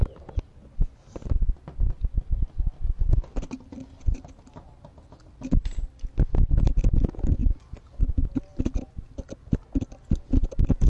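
Close-up handling noise of the recording device being moved: a run of low thumps, knocks and scrapes, quieter for a moment about two seconds in and again around four to five seconds in.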